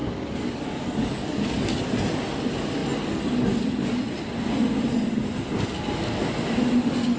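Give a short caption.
Hong Kong double-decker tram running along its street rails: a steady rumble of wheels on track.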